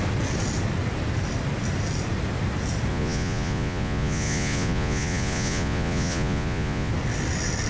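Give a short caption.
Freshly honed 8/8 Wade & Butcher straight razor shaving stubble through lather.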